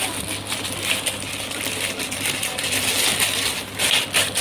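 Clear plastic bag rustling as a plastic toy pistol inside it is handled, with a few sharp clicks, two of them close together near the end.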